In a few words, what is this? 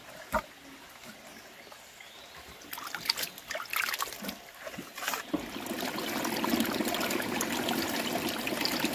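water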